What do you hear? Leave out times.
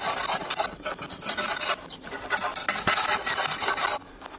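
Steel ladle stirring a thin curd gravy in a stainless steel pan, scraping and rubbing against the metal in irregular strokes.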